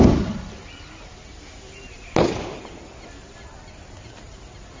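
Homemade sky shot firework shell firing: a loud bang that dies away over about a second, then a sharper, shorter crack about two and a half seconds later, typical of the lift charge launching the shell and the shell bursting in the air.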